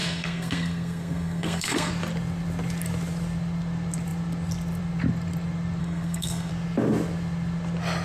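Scattered crinkles, clicks and knocks from a plastic drink bottle and the phone being handled, the loudest right at the start and about seven seconds in, over a steady low hum.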